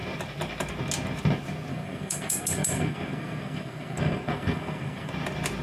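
Fender Vibro King valve amp putting out a steady roaring, crackly fault noise through its speaker, with scattered clicks and crackles as the circuit is tapped with a wooden dowel, and a quick run of four sharp crackles about two and a half seconds in. The noise comes and goes when the tag board is flexed, which the repairer takes for a dry joint on the tag board.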